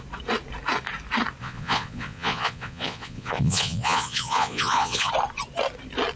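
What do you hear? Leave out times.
Person biting and chewing carbonated ice, a dense, continuous run of brittle crunches.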